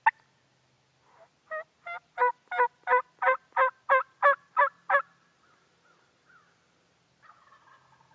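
Turkey calling: one sharp note, then a run of about a dozen evenly spaced yelps, roughly three a second, getting louder and then breaking off, with a softer, drawn-out call near the end.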